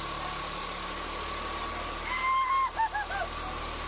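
New Holland 6010 tractor engine running at low speed under load, a steady low drone. About two seconds in, a high whistle-like tone sounds for about half a second, followed by three short chirps.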